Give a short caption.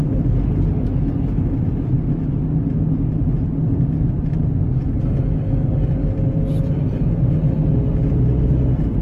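Steady engine and road rumble heard from inside a van's cab while it is driven along at speed.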